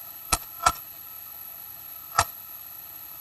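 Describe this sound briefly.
A few sharp, scattered clicks from a computer keyboard and mouse being used to type, about seven in all, with dead silence between them.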